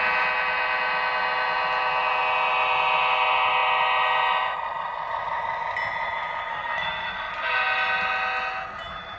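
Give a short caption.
Sound decoder of a Walthers HO-scale CSX Dash 8-40B model locomotive playing its GE diesel engine sound.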